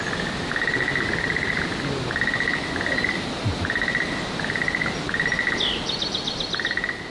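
Frogs calling: repeated short, pulsed croaks, often in pairs, over a steady hiss of ambience. A brief high, rapid bird trill comes in about five and a half seconds in, and the sound fades out near the end.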